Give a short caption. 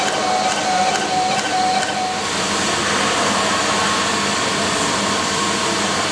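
Benchtop tube-cutting machine running: a steady motor whine with light clicks as it feeds and cuts the tubing.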